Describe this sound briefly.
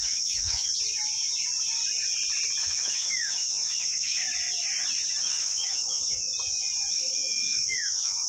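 Steady high drone of insects.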